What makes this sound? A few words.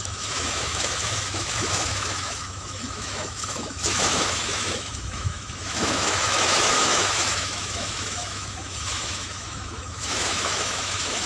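waves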